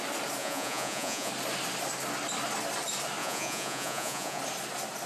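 Kobelco excavator working close by: a steady engine hum under continuous mechanical rumble and clatter, with faint short high squeaks now and then.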